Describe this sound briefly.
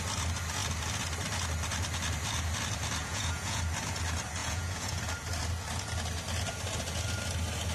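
1983 Camaro Z28's carbureted 305 V8 idling steadily with the air cleaner off, on its first run after sitting seized for 28 years.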